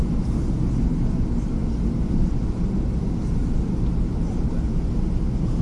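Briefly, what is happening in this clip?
Steady low rumble of a city bus's engine and running gear, heard from inside the bus while it drives.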